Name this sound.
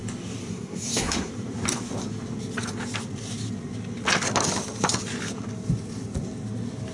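paper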